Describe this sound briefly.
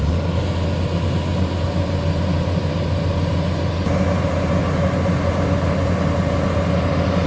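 Diesel engine of a JCB tracked excavator running with a steady low hum.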